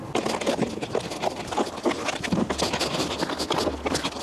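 Irregular light clicks and taps with some rustling as a hand presses a braided cable down into the gap of a plastic trim piece.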